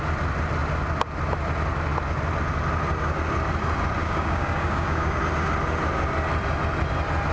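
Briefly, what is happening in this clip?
Engine of an airport ground-support vehicle such as a baggage tug, running steadily and heard from close by.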